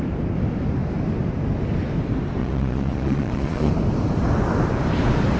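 Ocean surf breaking and washing on a beach, with wind buffeting the microphone. The surf swells louder about four seconds in.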